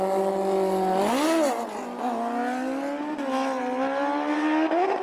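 Drag-racing motorcycles at high revs on the start line, their engine note sweeping sharply up about a second in as they launch. The engines then run hard, the pitch climbing and dropping back a couple of times with gear changes as they accelerate away.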